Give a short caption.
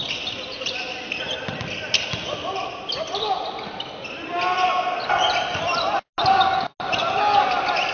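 A basketball bouncing on an indoor court during play, with the sharp strikes of dribbling, under voices that carry on almost throughout in the echoing hall.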